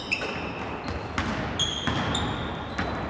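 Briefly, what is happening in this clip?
Basketball play: sneakers squeaking on the court floor in many short high chirps, with the ball bouncing several times.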